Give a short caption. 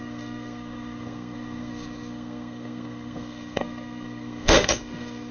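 Steady electrical mains hum throughout.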